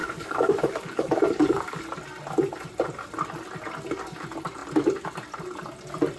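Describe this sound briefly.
Hot oil sizzling and popping in a covered pot as scallions, garlic and hot peppers fry in it. The popping comes from the moisture in the aromatics hitting the oil.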